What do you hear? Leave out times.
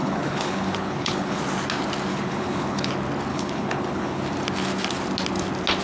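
Handling noise from wire being twisted tight with pliers to lash a goat carcass to a spit: plastic sheeting crinkling, with a few sharp clicks of wire and tool.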